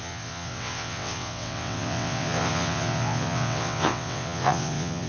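A small engine running steadily, growing louder about one and a half seconds in, with two short sharp knocks near the end.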